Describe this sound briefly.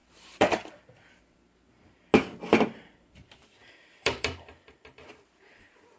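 A few sharp knocks and thuds as household things are handled while a ceramic coffee mug is fetched.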